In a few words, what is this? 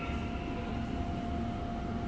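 subway train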